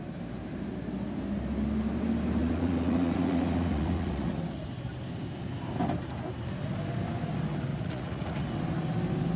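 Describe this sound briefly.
Diesel garbage trucks.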